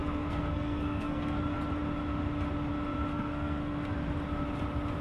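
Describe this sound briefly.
Keisei 3000 series electric train running at a steady speed, heard from inside the car: a constant rolling rumble with a steady whine from the Toyo IGBT-VVVF traction motors and TD-drive gearing.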